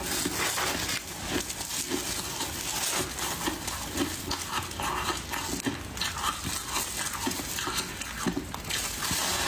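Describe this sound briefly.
Freezer frost crunching and crackling without a break as it is chewed and squeezed into lumps in gloved hands.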